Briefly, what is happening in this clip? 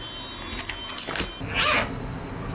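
Padded cases and a laptop sleeve being handled and packed on a wooden desk: rubbing and rustling of fabric, with a few sharp knocks.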